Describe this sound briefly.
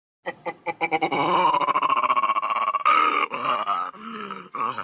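Designed ape-man creature vocal effect, layered from real animal recordings.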